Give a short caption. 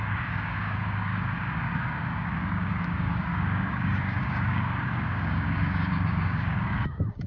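Soccer match field sound: players' and spectators' voices and distant shouts over open-air noise.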